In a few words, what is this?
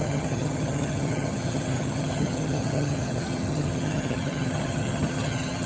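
engine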